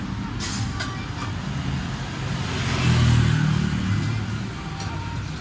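Road traffic rumbling, with a motor vehicle passing close by and swelling loudest about halfway through. A couple of light clicks about half a second in.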